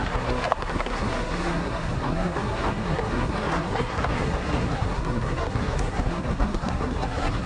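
Wind buffeting the microphone over the steady rumble of a car driving, heard from inside the moving car.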